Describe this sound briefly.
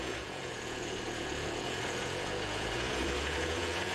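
Poulan Pro leaf-blower two-stroke engine running on nitromethane RC car fuel.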